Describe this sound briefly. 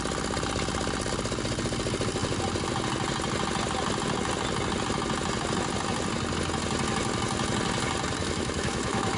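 8 HP '180 model' Chinese single-cylinder diesel engine running steadily just after starting.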